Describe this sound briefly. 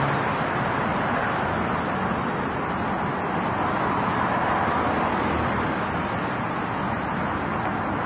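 Steady road and traffic noise.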